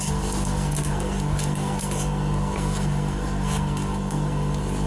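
Light clicks and crinkles of a VHS cassette in its plastic sleeve being handled and turned over in the hands, over a steady low hum.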